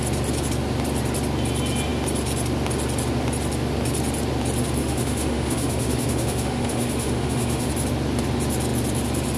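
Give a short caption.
A steady low hum and background noise, with faint, repeated small scratches of a thin stick dabbing and spreading glue on a loudspeaker cone.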